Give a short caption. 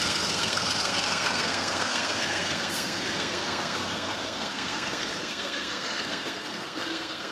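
Coal train passing.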